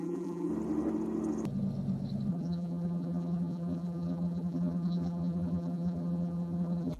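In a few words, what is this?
drone music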